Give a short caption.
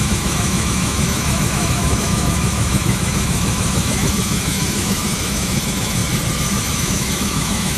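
Military helicopter's turbine engines and rotor running steadily, heard from inside the cabin: a loud, unbroken rumble with a constant high whine over it.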